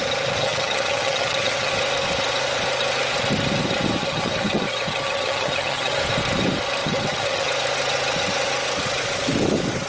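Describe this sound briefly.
Renault Mégane Scénic 16-valve four-cylinder petrol engine idling steadily with a constant whine, running like new on four fresh ignition coil packs: the misfire from a failed coil is cured.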